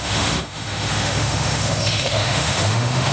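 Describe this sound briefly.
Engines of Ultra4 rock-racing buggies revving hard as they crawl up a boulder climb.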